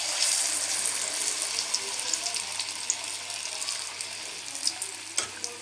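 Ladlefuls of malpua batter frying in hot oil in a kadai: a loud sizzle with many small crackles that swells just after the start and then slowly eases off. A steady low hum runs underneath.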